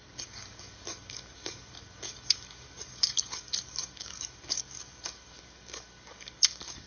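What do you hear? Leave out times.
Close-miked eating sounds: biting and chewing raw napa cabbage leaves and fried rice.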